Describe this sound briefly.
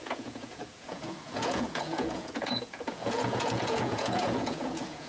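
Domestic sewing machine stitching binding onto a small quilted ornament in bursts.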